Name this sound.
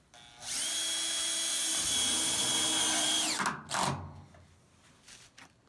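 cordless drill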